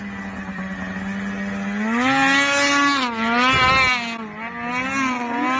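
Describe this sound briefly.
Snowmobile engine running at steady revs.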